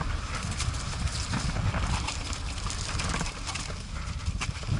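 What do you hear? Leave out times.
Mountain bike rolling fast over a gravel forest trail, its tyres crunching over stones and the bike rattling and knocking.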